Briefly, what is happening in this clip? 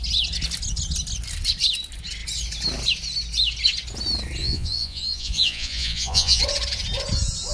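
Eurasian siskins twittering with rapid high chirps.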